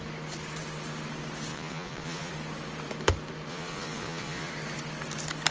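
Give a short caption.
Football trading cards flipped through by hand one at a time.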